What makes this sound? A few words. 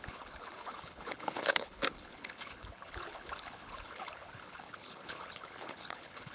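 plastic packaging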